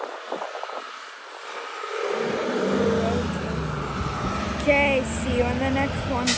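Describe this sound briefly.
Wind buffeting the microphone in gusty crackles over faint airport noise.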